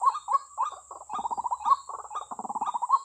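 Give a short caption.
White-breasted waterhen (ruak-ruak) calls.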